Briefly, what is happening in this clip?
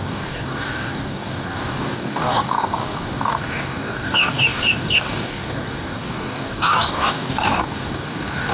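Wading birds calling: scattered short grunts and croaks.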